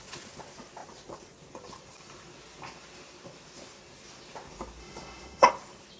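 Hand mixing flour, butter and milk into a crumbly dough in a glass bowl: faint soft rustling and light taps from the fingers working the mixture, with one sharper knock about five and a half seconds in.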